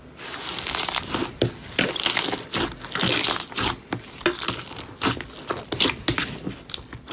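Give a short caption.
Slime being pressed, poked and squeezed by hand: irregular bursts of sticky crackling and popping clicks, with quieter stretches between handlings.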